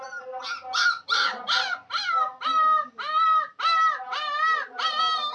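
A puppy crying: a run of short, high, clear yelps, about two a second from about half a second in.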